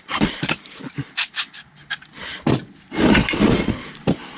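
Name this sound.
drill press spindle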